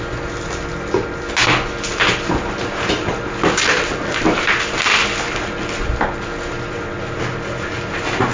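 Plastic parcel wrapping rustling and crinkling in irregular bursts as it is pulled open by hand. The loudest handling comes in the first half.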